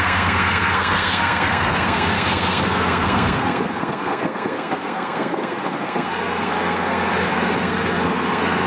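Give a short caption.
EMD SD40-2 diesel locomotive's 16-cylinder engine running at low throttle with a steady low drone as it switches cars at walking pace.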